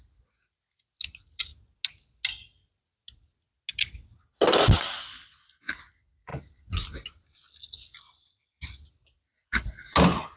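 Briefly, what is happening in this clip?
Scattered clicks and light metallic knocks from tools and parts being handled at the connecting rod of an opened aircraft engine crankcase.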